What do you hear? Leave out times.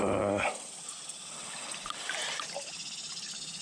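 Legs wading through shallow river water.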